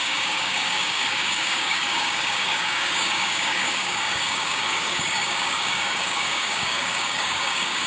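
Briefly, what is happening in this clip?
Sawmill band saw headrig running and ripping bengkirai hardwood: a steady hissing noise whose tone shifts a few times as the cut changes.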